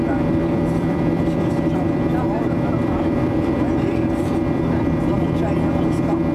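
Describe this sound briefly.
Steady in-cabin noise of a Boeing 737-800 in flight: the drone of its CFM56-7B turbofan engines and the airflow, with several steady tones held throughout, heard from a window seat beside the wing.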